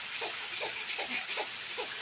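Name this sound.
baby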